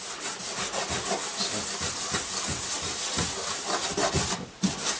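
A petrol-dampened rag scrubbed back and forth over the plastic engine cover of an Uragan motorised snow tug, cleaning off grime. The scrubbing runs in quick, continuous strokes and breaks off briefly near the end.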